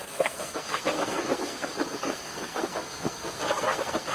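Diesel engine parts being washed by hand in plastic tubs of cleaning liquid: the liquid sloshes, and metal parts clink and knock against each other and the tub in quick, irregular succession.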